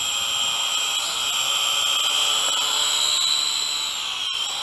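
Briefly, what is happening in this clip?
Syma X5UW toy quadcopter's brushed motors and propellers whining steadily in flight, the pitch drifting up and down a little with throttle.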